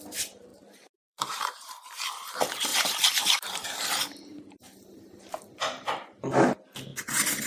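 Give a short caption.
A small wire whisk beating a thick, wet yogurt-and-spice marinade in a ceramic bowl: quick repeated strokes and wet scraping against the bowl.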